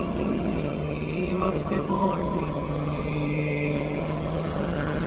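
A steady low hum with faint, indistinct voices under it.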